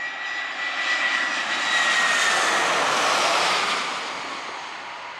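Airbus A320-family jetliner passing low overhead on landing approach, gear down. The jet engine noise swells to a peak about two and a half seconds in and then fades as it goes by, with a high engine whine that drops slightly in pitch as it passes.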